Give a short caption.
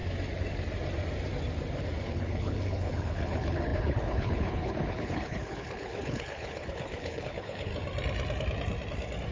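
Alvis Stalwart Mk1 six-wheel amphibious truck's engine running as the truck drives off. The sound is steady.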